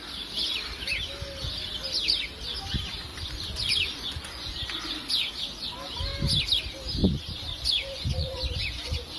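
Small birds chirping throughout, many quick, high, falling chirps overlapping, with a few low thumps about six and a half and seven and a half seconds in.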